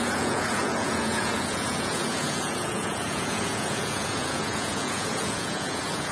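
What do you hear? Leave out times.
High-pressure washer jet spraying steadily against a truck trailer's rear door panels: a loud, continuous rushing hiss of water.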